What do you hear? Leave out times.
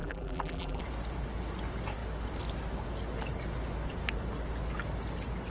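Steady rushing of water at a weir: a constant noise with a deep rumble under it, and a few faint light clicks scattered through it.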